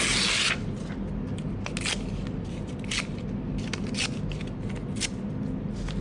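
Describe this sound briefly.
A sheet of white paper being torn into small pieces by hand.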